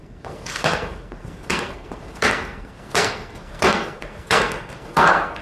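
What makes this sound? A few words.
skipping rope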